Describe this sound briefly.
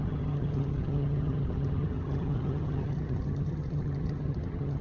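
Steady low rumble of a car driving on the road, engine and tyre noise heard from inside the cabin.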